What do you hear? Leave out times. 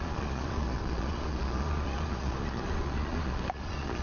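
Steady low rumble of a bus's engine and running gear, heard from inside the passenger cabin.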